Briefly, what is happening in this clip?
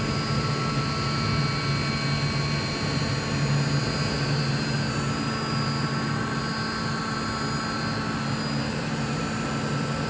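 Atlas Copco GA 11 FF direct-drive screw air compressor running loaded, its 11 kW electric motor and screw air end humming steadily with a higher whine as it builds pressure in the air tank.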